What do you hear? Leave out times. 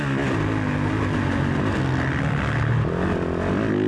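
Motocross dirt bike engine running hard, its pitch rising and falling again and again as the throttle is opened and closed through the track's corners and ruts.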